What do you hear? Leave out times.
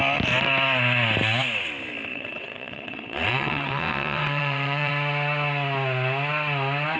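Two-stroke chainsaw running at high revs and cutting wood, its pitch wavering under load.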